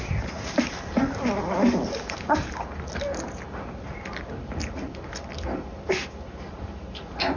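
A litter of newborn Belgian Malinois puppies asleep in a pile, making faint scattered whimpers, snuffles and small mouth sounds; busier in the first few seconds, then mostly quiet with an occasional soft click.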